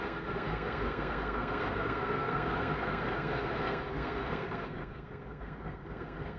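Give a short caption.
Motorcycle running along a road, its engine mixed with wind and road noise, with a steady high whine.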